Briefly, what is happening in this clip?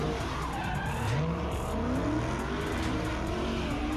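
A car spinning donuts: its engine revs up and down over and over while the tires squeal and skid on the pavement.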